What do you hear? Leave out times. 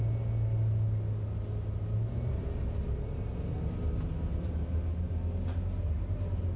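Scania K230UB Euro 5 bus's five-cylinder diesel engine heard from inside the passenger cabin, running as the bus drives at low speed.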